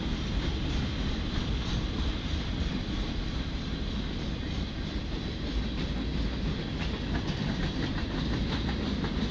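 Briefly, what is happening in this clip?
Freight cars of a manifest train rolling past close by: a steady rumble with the clickety-clack of wheels over the rail joints and a thin, faint squeal.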